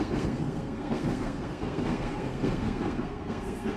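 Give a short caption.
Rusich 81-740/741 metro train running through a tunnel, heard from inside the car: a steady loud rumble with the clatter of the wheels over rail joints.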